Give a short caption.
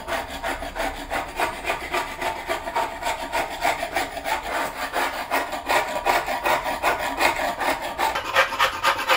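Metal scraper scraping softened, wrinkled paint off wooden bench slats in quick, repeated strokes, breaking off briefly a few times.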